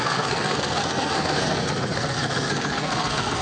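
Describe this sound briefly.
A British Rail main-line diesel locomotive hauling a passenger train passes along the sea wall. Its engine grows steadily louder over the noise of wind and breaking waves.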